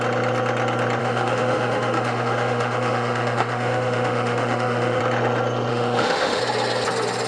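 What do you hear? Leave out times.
Drill press motor running with a steady hum.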